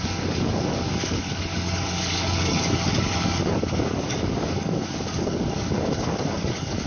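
New Holland 3550 AL combine harvester running steadily while harvesting sunflowers: a low engine hum under a broad, even mechanical rush.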